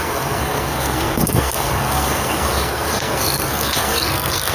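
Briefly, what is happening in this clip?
Handling noise from a hand-held camera.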